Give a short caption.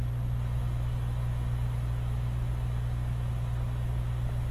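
Yaxun 850 hot air rework station blowing hot air over a reballing stencil: a steady low hum with an even hiss of air, as the solder paste under the stencil melts into balls.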